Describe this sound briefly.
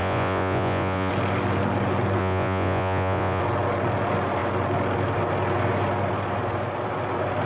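Helicopter hovering overhead, its rotor and engine making a loud, steady drone with a low hum.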